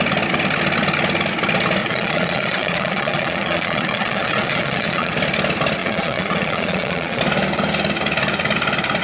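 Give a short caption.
Farmall F-20 tractor's four-cylinder engine running steadily, a fast even chugging of firing pulses.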